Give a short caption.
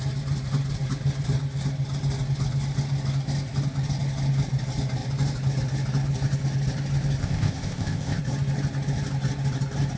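A 1971 Chevrolet Camaro SS's V8 engine idling steadily, with no revving.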